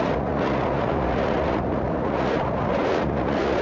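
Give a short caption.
CFMoto NK250 motorcycle's single-cylinder engine running steadily at cruising speed, about 75–80 km/h, under loud, steady wind rush on the microphone.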